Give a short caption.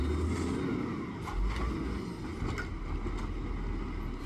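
Volvo garbage truck with a Rapid Rail automated side loader.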